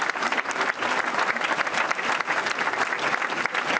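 Audience applause, many hands clapping steadily without a break, greeting a dance couple as it is introduced.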